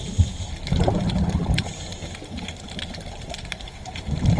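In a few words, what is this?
water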